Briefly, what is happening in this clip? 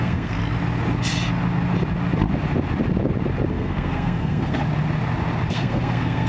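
Isuzu Forward FXZ 320 dump truck's diesel engine running under load while the raised bed tips out a load of dirt, its revs rising and falling.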